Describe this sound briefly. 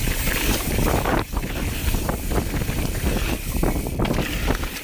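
Mountain bike ridden fast down a dirt jump trail: wind buffeting the camera microphone and tyres and frame rattling over the dirt.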